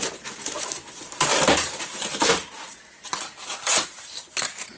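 Cardboard delivery box being torn open by hand: irregular tearing and crunching of the cardboard lid, with crinkling of bubble-wrap packing.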